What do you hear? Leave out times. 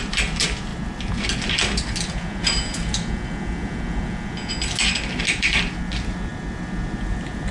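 Steel timing chain, cam sprocket and ratchet clinking as the cam sprocket is turned by hand to line up its timing mark, in a handful of light, scattered metallic clinks, each with a brief bright ring.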